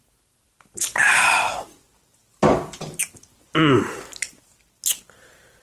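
A man with a mouthful of milk-dunked cookie swallowing and letting out a long breathy exhale, then a few short wordless hums from the throat and a small mouth click.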